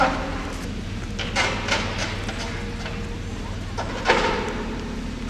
Dresden; Abriss Centrum-Warenhaus
07. März 2007, Prager Strasse
Deutschland, European Union